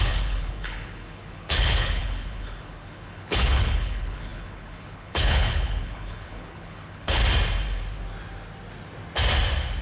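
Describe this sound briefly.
Barbell loaded with bumper plates thudding on the floor on each deadlift rep.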